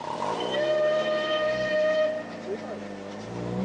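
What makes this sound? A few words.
steam locomotive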